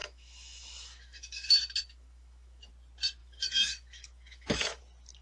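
Glass bottle clinking and tapping as it is handled and drunk from, with a heavier knock a little over four seconds in.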